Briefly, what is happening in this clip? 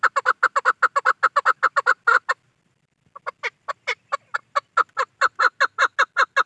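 Chukar partridge (chakor) calling.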